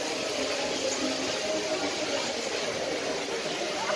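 Steady background noise aboard a moving amusement-park flying-elephant ride, with faint crowd voices mixed in.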